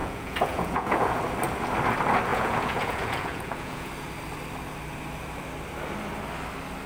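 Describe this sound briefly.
Rocks clattering and rumbling into a steel bin as a Komatsu excavator loads it.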